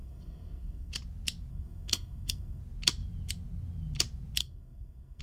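Ronson De-Light Junior Sport automatic petrol lighter being worked, its lever pressed and released about five times, each stroke a pair of sharp metallic clicks as the arm snaps open against the flint wheel and springs shut. The lighter is being test-fired after a refill of fluid.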